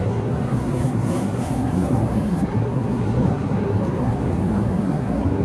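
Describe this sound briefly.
Steady city street ambience: a low, continuous rumble of traffic.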